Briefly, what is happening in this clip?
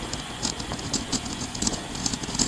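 Wind and road noise on a bike-mounted camera's microphone while riding a road bike at about 25–30 mph: a steady rush of air and tyre noise with many small clicks and rattles from the bike and mount.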